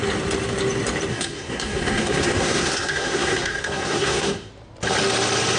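Drill running a 1 1/4 inch hole saw that is cutting through the car's metal frame rail, the motor turning steadily as the teeth grind into the steel. It stops briefly about four and a half seconds in, then starts again.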